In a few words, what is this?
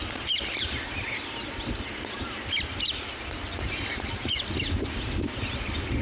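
bird chick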